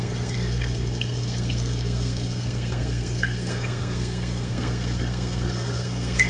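Reef aquarium equipment running: a steady low electrical hum with faint water trickling and small drips, typical of a sponge filter and nano protein skimmer on a small tank.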